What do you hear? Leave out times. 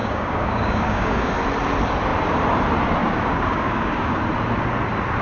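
Street traffic: a steady wash of tyre and engine noise.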